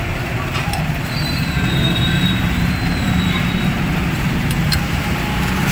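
Steady low background rumble with a few faint clicks, under the soft rubbing of a cloth wiping out the inside of a scooter's plastic air filter box.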